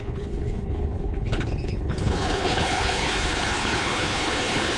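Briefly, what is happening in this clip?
StrikeMaster Lithium battery-powered ice auger drilling through the ice.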